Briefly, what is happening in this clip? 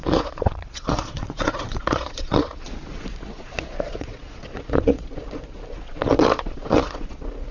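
A person biting and chewing crushed ice dusted with matcha powder and sesame seeds: a continuous run of crisp crunches.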